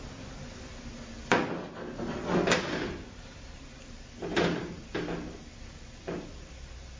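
4L80E overdrive clutch housing and piston parts knocked and set down on a steel workbench as they are assembled: a sharp knock, a short clatter, then three more knocks a second or so apart.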